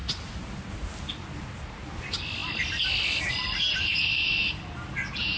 Bird Calls on Old Sib
Bird calls I recorded while strolling on a suburban road in late spring. Various types of birds with some rushing water, wind, cars, and movement noise in the background.
Recorded using Voice Memos on an iPhone 12 Pro.